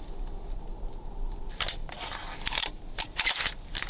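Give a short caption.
Wind rumbling on the microphone.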